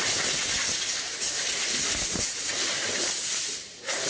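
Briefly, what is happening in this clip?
Compressed-air blow gun blasting air over a car's engine bay.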